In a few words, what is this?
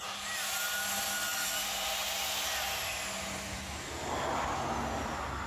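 power tool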